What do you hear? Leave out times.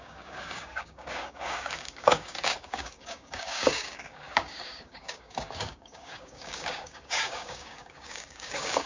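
Cardboard packaging being handled: the box and its insert rubbing and scraping, with irregular soft knocks and clicks as a keyboard is lifted out.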